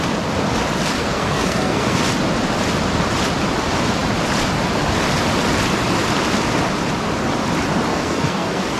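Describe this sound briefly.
Small waves breaking and washing up over a sandy beach in a steady rush of surf, with wind buffeting the microphone.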